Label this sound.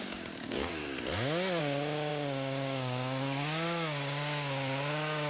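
chainsaw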